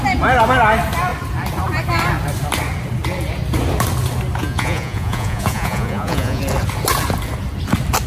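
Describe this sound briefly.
Badminton rackets striking a shuttlecock in an outdoor doubles rally.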